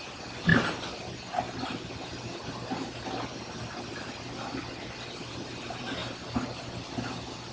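Low steady hum of aquarium pumps and filtration equipment, with a sharp knock about half a second in, another near the end, and a few fainter clicks in between.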